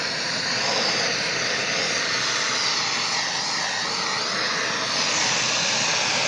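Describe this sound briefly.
Blowtorch flame burning with a steady rushing hiss as it scorches the wood of a beehive box to clean it. It dips briefly a couple of times.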